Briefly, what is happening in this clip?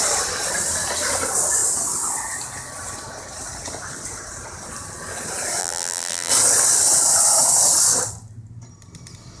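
Model train driven by two LEGO 9V motors running fast along a wooden track, making a loud high hissing rush.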